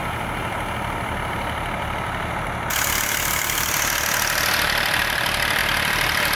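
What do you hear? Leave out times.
Steady drone of a wheat thresher driven by a Fiat 480 tractor's three-cylinder diesel engine, running at a constant speed under load.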